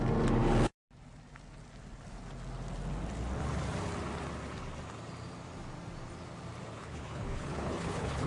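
A loud rising swell that cuts off abruptly about a second in, followed by the steady rush of wind and tyre noise from a car driving at speed on a highway, swelling and easing.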